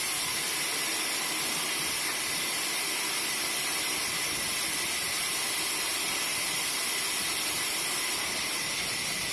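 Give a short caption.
Horizontal band sawmill running steadily with its blade cutting a log on the rail carriage.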